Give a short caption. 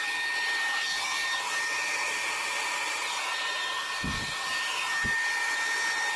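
Hand-held hair dryer running steadily, blowing air to spread acrylic paint across a canvas. A constant high whine rides over the rush of air.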